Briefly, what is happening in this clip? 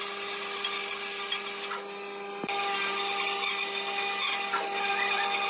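Bandsaw running and cutting through a wooden block: a steady motor hum under the rasp of the blade in the wood.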